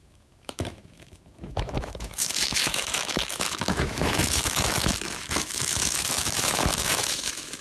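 Packaging crinkling and tearing as it is handled, a dense crackle full of sharp clicks that starts about two seconds in and dies away near the end.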